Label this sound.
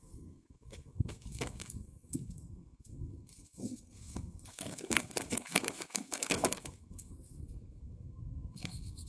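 marker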